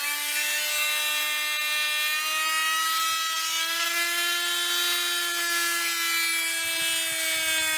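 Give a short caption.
Bosch PMF 190E mains-powered oscillating multitool with a cutting blade fitted, running free with nothing to cut.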